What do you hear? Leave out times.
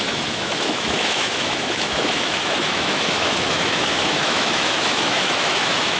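Shallow surf washing up and back over a sandy beach, a steady rush of broken whitewater.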